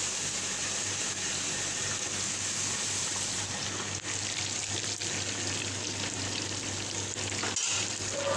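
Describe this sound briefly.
Sliced onions, garlic and ginger sizzling in oil in a nonstick frying pan.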